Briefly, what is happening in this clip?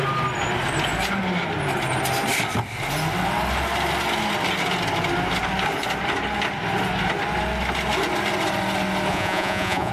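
Automated side-loader garbage truck's diesel engine running with a steady low rumble and a wavering whine, as the truck pulls up and its hydraulic arm lifts and tips a wheeled cart.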